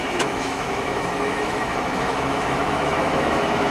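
Steady road and engine noise of a car driving at highway speed, heard from inside the cabin, with a single sharp click about half a second in.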